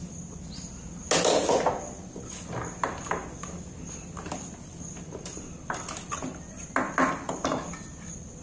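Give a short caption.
Hands working loose the connectors and hoses on a motorcycle throttle body: scattered light clicks and rattles.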